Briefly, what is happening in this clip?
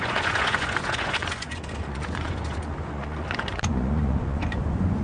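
Handling a stainless-steel hand coffee grinder and a foil coffee bag: clicks and rustles.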